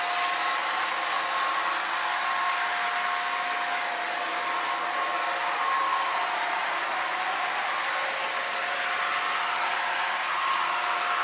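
Sound decoder in an HO-scale Rapido F40PH-2D model locomotive playing a steady diesel prime-mover sound through its small speaker, with model freight cars rolling on the track.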